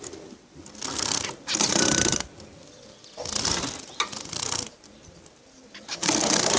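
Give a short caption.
Zebra finches calling in a cage: irregular short bursts of nasal, buzzy calls with quiet gaps between them.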